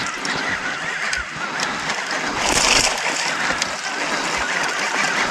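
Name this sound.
bird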